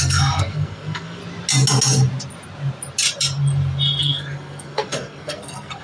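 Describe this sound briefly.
Metal spatula stirring thin curry gravy in a steel kadhai, scraping and clinking against the pan in short bursts.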